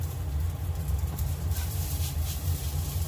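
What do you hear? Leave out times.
Wooden spatula stirring and scraping fried rice around a frying pan, with scattered taps of the spatula on the pan and a light sizzle. A steady low hum runs underneath.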